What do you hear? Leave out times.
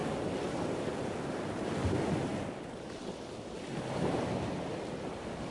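Ocean surf.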